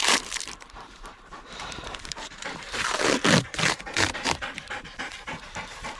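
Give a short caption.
Greyhound panting hard in quick, even breaths, winded after a chase, mixed with the crinkle and rustle of first-aid packets and gauze being opened by hand.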